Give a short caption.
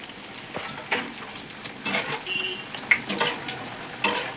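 Pua batter fritters deep-frying in hot oil in a kadhai, a steady sizzle, with a metal slotted spoon clinking and scraping against the pan.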